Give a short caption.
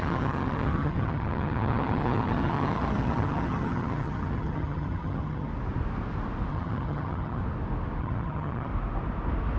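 Road traffic.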